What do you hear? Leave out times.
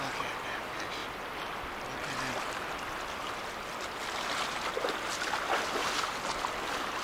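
River current rushing steadily around a wading angler.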